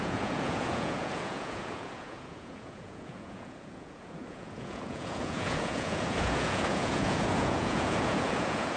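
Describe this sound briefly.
Ocean surf breaking on a shore.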